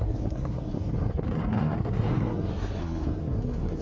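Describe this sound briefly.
Loud, steady wind rumble buffeting the microphone of a camera carried downhill at speed, over the scrape of the camera-holder sliding across packed, tracked snow.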